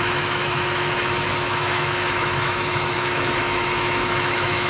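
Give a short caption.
Bee vac, a canister vacuum cleaner, running steadily with a constant motor whine as its hose sucks bees off an exposed comb.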